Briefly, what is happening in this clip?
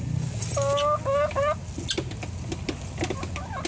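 Poultry calling in a coop.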